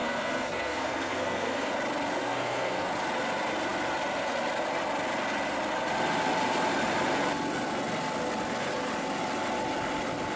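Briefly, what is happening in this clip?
Airbus AS365 N3+ Dauphin helicopter flying low close overhead: loud, steady rotor and turbine noise. The sound shifts in level and tone a few times.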